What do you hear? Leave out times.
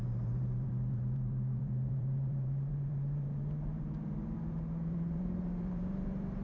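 A 2000 Ford Mustang GT's 4.6-litre V8 with Flowmaster 40 Series mufflers, heard from inside the cabin while driving with the under-hood insulation fitted.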